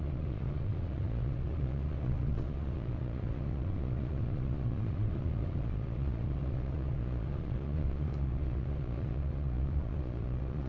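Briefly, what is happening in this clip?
Car cruising at motorway speed, heard from inside the cabin: steady road and engine noise with a strong low drone.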